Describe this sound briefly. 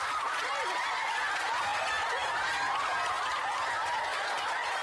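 Studio audience laughing: many voices overlapping in one long, unbroken wave of laughter.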